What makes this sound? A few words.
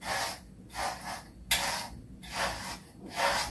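pet brush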